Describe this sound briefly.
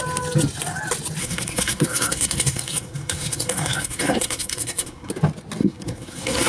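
Graham crackers and a plastic container being handled, with many short taps and clicks as crackers are laid in layers. Short pitched calls sound in the background.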